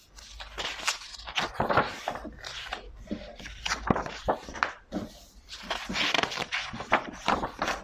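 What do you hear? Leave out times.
Pages of a softcover photography book being turned by hand, one after another.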